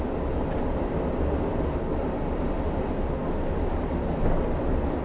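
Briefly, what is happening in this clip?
Steady drone of a coach cruising on a highway, heard from the driver's cab: a low engine hum under road and tyre noise.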